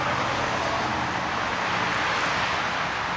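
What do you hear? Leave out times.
1999 Volvo S70's turbocharged 2.4-litre inline-five idling, heard near the tailpipe as a steady low hum under an even hiss.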